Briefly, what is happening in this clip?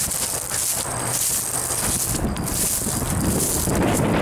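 Wind buffeting a handheld camera's microphone.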